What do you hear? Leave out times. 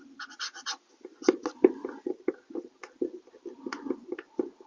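Pencil eraser rubbing out a pencil mark on a fascia panel in quick back-and-forth strokes.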